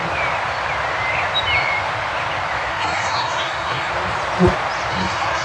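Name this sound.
river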